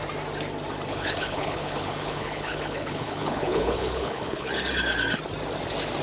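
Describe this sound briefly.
Wind and rushing, breaking water along a sailboat's hull under way in rough seas, over a steady low hum.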